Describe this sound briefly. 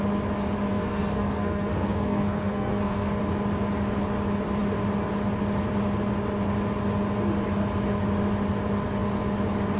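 Inside a MÁV InterCity passenger carriage on the move: a steady running rumble with a constant low hum.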